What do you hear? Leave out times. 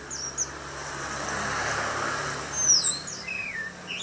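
Orange-headed thrush (anis merah) singing: a loud, continuous string of sharp, sweeping whistled notes and phrases, ending in a fast run of quickly repeated notes.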